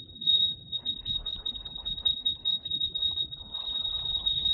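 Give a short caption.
Laser level receiver on a grade rod beeping at a high pitch.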